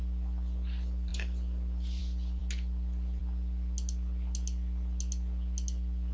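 Computer mouse button clicks: two single clicks, then a run of quick double-clicks about every half-second, over a steady low electrical hum.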